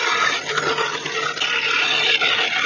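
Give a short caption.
Scroll saw running and cutting a thin wooden board: a steady motor hum under the rasp of the reciprocating blade going through the wood.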